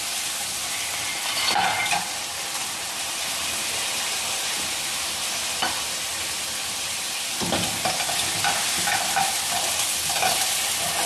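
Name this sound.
frying pan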